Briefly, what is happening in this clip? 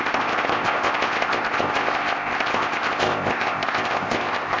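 A pagara, a very long string of firecrackers, going off in a continuous rapid crackle of bangs that never lets up.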